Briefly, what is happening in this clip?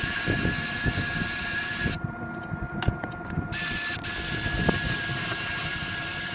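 Cordless drill spinning a foam polishing ball against a plastic headlight lens, running in long stretches with brief stops.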